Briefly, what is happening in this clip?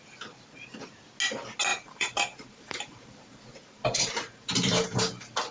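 A steel spoon clinking and scraping against a steel plate as cooked rice is served out.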